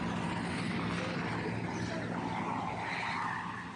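Highway traffic passing close by: the tyre and engine noise of passing vehicles, dying away near the end.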